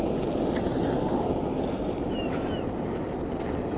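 Handheld gas torch burning with a steady rushing flame as it sears the skin of raw bonito fillets.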